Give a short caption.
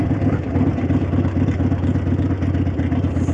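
1965 Harley-Davidson XLCH Sportster's 883 cc Ironhead V-twin running at low revs.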